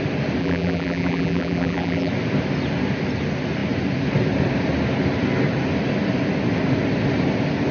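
Steady low rumble of wind buffeting the microphone, with no distinct event standing out above it.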